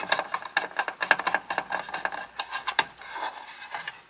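A screwdriver backing a screw out of an aluminium cover plate: a quick run of small scraping, rasping clicks, with one sharper click about three seconds in, then fading out.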